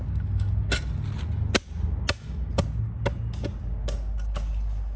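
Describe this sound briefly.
Garden spade digging and scraping through loose soil.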